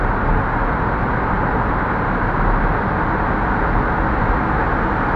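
Steady rushing road and tyre noise of a car driving at highway speed through a road tunnel, heard from inside the cabin, with a low rumble beneath.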